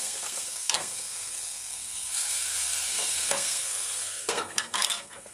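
Okra, codfish and onions sizzling and steaming in a stainless steel pot just after a splash of water, with a spoon stirring through them. Near the end a few clinks as a glass lid is set on the pot, and the sizzle turns much quieter.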